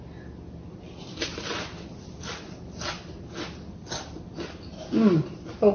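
Crunchy chewing of a bite of black-sesame rice cracker topped with stir-fried wild boar: short crisp crunches about twice a second, starting about a second in.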